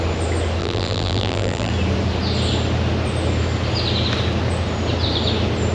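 Woodland songbirds giving several short, high chirps over a steady background rush.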